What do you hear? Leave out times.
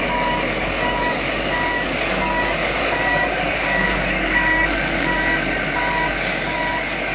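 MACAO compact wheel loader's engine running.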